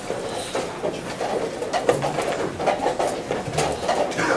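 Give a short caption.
Wooden chess pieces being set down and a chess clock being pressed during a blitz game: many short, sharp clicks and knocks, several close together, over a steady low murmur of a busy playing hall.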